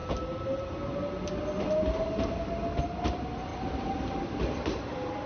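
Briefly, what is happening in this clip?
Mizuma Railway 1000 series electric train, a former Tokyu 7000 series, pulling away from a stop.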